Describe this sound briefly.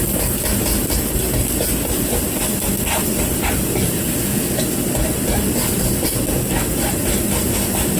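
Wooden spatula scraping and tapping against a non-stick wok as it works around and under a pancake, with a steady sizzle of the batter frying in the pan. The scrapes and taps come irregularly throughout.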